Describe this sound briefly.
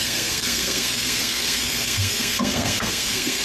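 Chanterelle mushrooms and sliced ramps sizzling steadily in olive oil in a non-stick skillet. A slotted spatula scrapes and taps the pan a few times as they are stirred.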